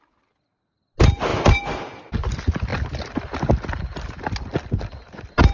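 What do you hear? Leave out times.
Gunshots from an AK-pattern rifle fired at close-range steel targets.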